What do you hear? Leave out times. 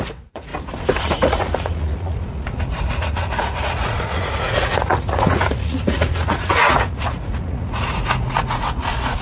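Cardboard being handled: rubbing, scraping and tearing.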